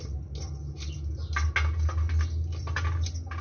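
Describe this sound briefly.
Corn kernels being thumbed off a cob and dropping onto a steel plate: irregular light clicks and patters, over a steady low hum.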